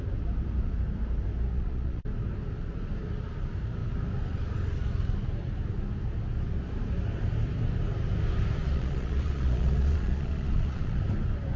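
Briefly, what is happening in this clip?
Busy street traffic: motorbikes and cars running past in a steady rumble.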